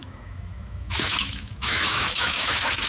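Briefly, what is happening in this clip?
Dogs scuffling and moving about on loose gravel: paws crunching and scraping the stones, with small clinks, likely from collar hardware.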